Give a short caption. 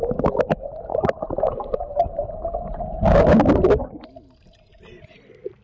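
Water gurgling and bubbling around a camera microphone that is dipped under the surface for an underwater fish release.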